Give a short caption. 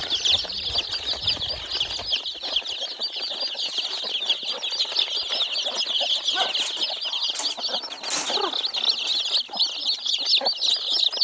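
A crowd of young chicken chicks peeping without pause, many high cheeps overlapping.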